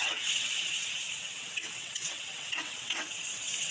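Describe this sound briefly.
Squid with ginger and onion sizzling in a hot wok as a spatula stirs it, with irregular clicks and scrapes of the spatula against the pan.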